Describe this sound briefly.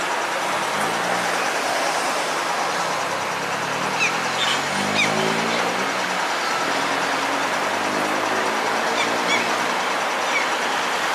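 Liebherr R 936 crawler excavator working: its diesel engine runs steadily under load.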